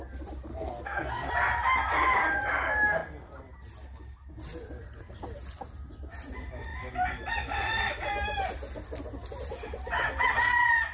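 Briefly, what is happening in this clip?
Gamefowl roosters crowing.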